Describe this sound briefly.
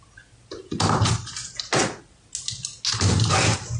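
Utility knife blade cutting and scraping into a bar of soap in short crisp strokes, with shavings dropping.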